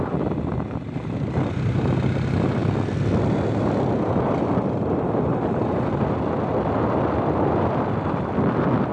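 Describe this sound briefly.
Motorcycle engine running steadily under way, with an even rushing noise over it.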